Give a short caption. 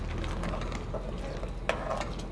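A metal spoon stirring and scraping in an aluminium pot of hot cocoa tea as milk is poured in, a run of small clinks and a liquid crackle.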